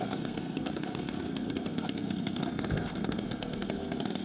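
Two-stroke gasoline engine of a large radio-controlled model airplane running steadily as the model taxis.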